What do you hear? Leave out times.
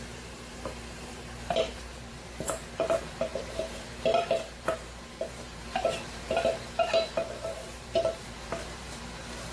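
Wooden spatula knocking and scraping against a metal bowl and pot while shredded cabbage is tipped in and stirred, the metal ringing briefly with each knock, over a steady sizzle.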